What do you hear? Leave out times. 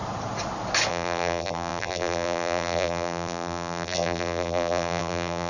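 Irregular clicks and scrapes of a plastic ball knocking around inside a circular track cat toy as a kitten paws at it, over a steady low background rumble.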